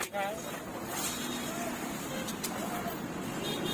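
Roadside traffic noise with people talking in the background, and a few brief clicks.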